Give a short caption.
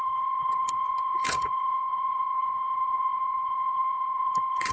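Steady 1 kHz line-up test tone of the kind recorded with colour bars on videotape: one unbroken pure beep at an even level.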